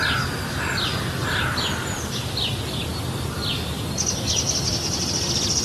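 Small birds chirping outdoors in short, repeated downward notes, a few a second, over steady background noise. A high, thin buzzing trill joins about four seconds in.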